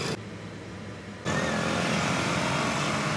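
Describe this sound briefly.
Honda car engine running steadily at idle, a dense even noise over a low hum.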